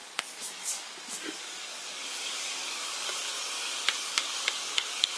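Chicken pieces sizzling in a frying pan in sauce, a steady hiss that grows a little stronger after a couple of seconds. From about four seconds in come a few light clicks of a metal spoon against a wooden spoon as the chili paste is scraped off into the pan.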